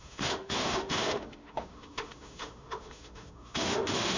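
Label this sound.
air wrench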